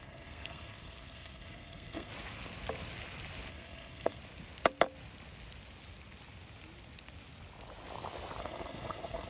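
Eggs and potato chunks frying in oil in a pan over a wood fire, a soft steady sizzle with a few small pops and two sharp knocks about four and a half seconds in. About seven and a half seconds in, the sound thickens into the bubbling of the egg curry at the boil once liquid is in the pan.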